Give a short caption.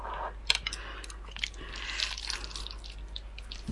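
Close-miked slurping and wet chewing of spicy fire-chicken noodles: a string of short, loud slurps with quieter chewing in between.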